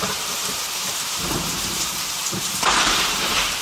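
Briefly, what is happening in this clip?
Steady heavy rain.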